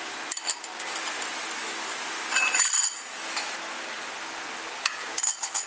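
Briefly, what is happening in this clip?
Steel clutch plates of an Allison LCT 1000 transmission's C1 clutch pack clinking against one another and the drum as they are set in one by one by hand: about five short clusters of metallic clinks, over a steady background hum.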